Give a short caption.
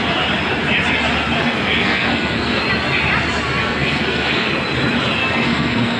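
Indian Railways LHB passenger coaches of an express train running past close by: a steady rumble and rush of wheels on rails, with a faint high whine.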